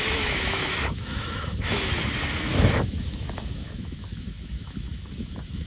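Wind noise on the microphone in two gusts over the first three seconds, then a small wood campfire crackling faintly over a low rumble.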